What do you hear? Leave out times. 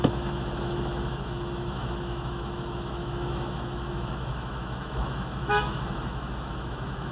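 Car engine idling, a steady low hum heard inside the cabin of the stopped car.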